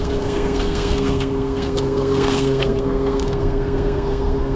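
A hooked redfish splashing and thrashing at the surface beside the boat as it is brought in by hand. Underneath are a steady low hum and wind rumbling on the microphone.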